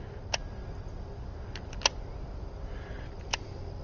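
A handful of sharp clicks from a baitcasting reel being handled, one near the start, three close together in the middle and one late, over a low wind rumble on the microphone.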